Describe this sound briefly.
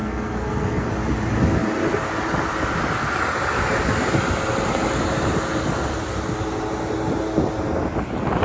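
Wind blowing across the microphone over a steady low hum.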